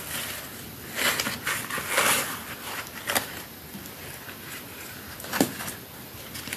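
Hands pulling and peeling apart a soft yellow piece of food, with crackly tearing and rustling from about one to two and a half seconds in. There is a sharp click about five and a half seconds in.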